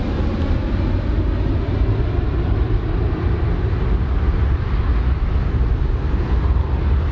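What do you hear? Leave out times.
Four-engine jet airliner flying away.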